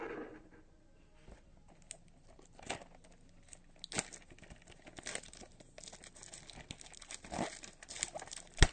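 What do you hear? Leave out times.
Funko Mystery Minis packaging being opened by hand: the black foil blind bag crinkling and tearing, with scattered sharp taps and clicks of the cardboard box being handled.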